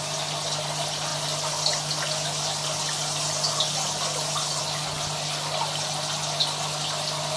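Water in a large home aquarium trickling and splashing steadily, with scattered small drips and a steady low hum underneath.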